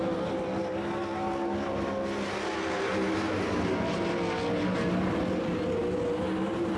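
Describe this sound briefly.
Several race car engines running at once: a loud, steady din of overlapping engine notes that drift up and down in pitch.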